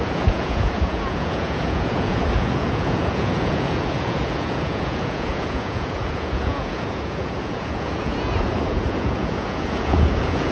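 Ocean surf washing steadily against a rocky shore, with wind gusting on the microphone in a few low thumps near the start and about nine and a half seconds in.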